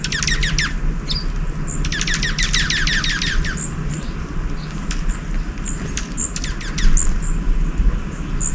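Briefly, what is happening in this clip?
Small songbirds chirping with many short, high calls, broken by several quick trills of rapidly repeated notes, over a steady low hum.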